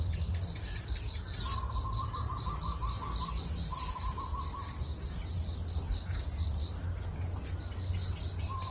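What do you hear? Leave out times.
Insects chirping.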